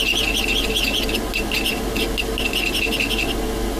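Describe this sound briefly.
A thin metal stirring rod scraping and ticking around the inside of a small metal mixing cup as model paint is stirred, in quick strokes with two short pauses. A steady hum sits underneath.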